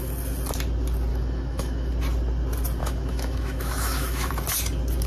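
Cardboard and paper packaging of an Apple Watch box being handled and slid apart: light rustling and scraping, with a sharper snap of card about four and a half seconds in, over a steady low hum.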